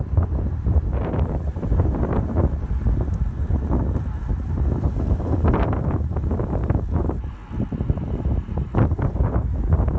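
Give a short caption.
Wind buffeting the microphone of a camera carried on a moving road bicycle.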